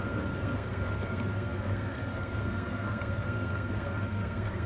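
Pork runner deep-frying in a pan of hot oil, sizzling and bubbling steadily with occasional small crackles.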